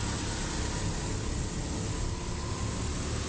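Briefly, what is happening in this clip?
Racing engines running continuously, their tones rising and falling slowly as they rev, over a steady rushing noise.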